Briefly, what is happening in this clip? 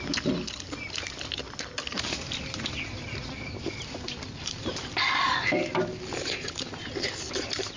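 Close-up eating sounds: irregular chewing and smacking with sharp clicks and crackles.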